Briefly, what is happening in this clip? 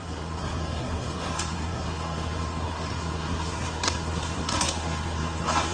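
John Deere 5065 tractor's diesel engine running steadily while it pulls a rotary cutter (brush hog) over cleared brush ground, with scattered sharp ticks and cracks from debris.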